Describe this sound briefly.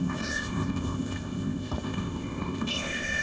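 A white-and-orange cat meowing as it comes up to greet.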